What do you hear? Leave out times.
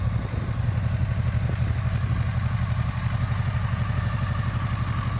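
Matchless Silver Hawk narrow-angle V4 motorcycle engine idling steadily.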